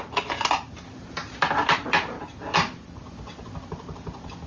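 Hard plastic ink pad cases clicking and clacking as they are handled, several short sharp clicks in the first three seconds, then quiet room tone.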